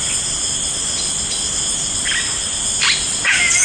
Tauary (Amazonian Rainforest) - Yellow Cacique
Some Yellow-rumped Cacique singing in the Amazonian Rainforest, close to Tauary (Tefé, Amazona, Brazil).